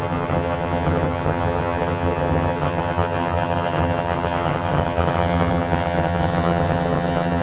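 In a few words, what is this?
truck engine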